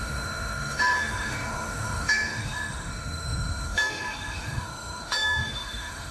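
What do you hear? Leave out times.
Baldwin 0-6-0 steam switcher No. 26 approaching.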